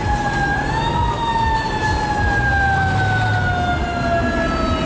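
Fire engine siren sounding. Its pitch rises briefly about a second in, then winds slowly downward, with the truck's engine running low underneath.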